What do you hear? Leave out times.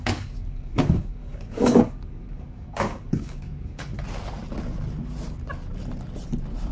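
Cardboard box flaps and plastic packaging handled by hand: a few short rustles and scrapes.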